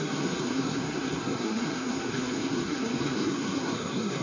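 Brazing torch flame burning with a steady, even rush while filler rod is melted onto a leaking copper AC discharge line.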